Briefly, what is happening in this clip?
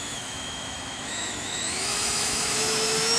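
Electric ducted-fan motor of a 70 mm RC Hawk jet on a 6S battery: a steady whine at low throttle.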